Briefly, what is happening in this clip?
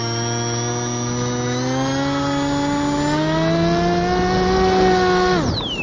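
Radio-controlled float plane's motor and propeller running with a high whine, pitch creeping up as it taxis on the water.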